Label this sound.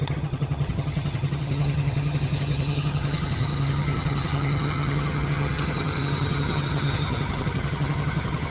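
engine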